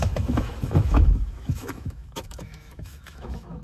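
Knocks and thumps of someone settling into the driver's seat of a ute cabin, the heaviest thud about a second in, then quieter rustling and handling noise.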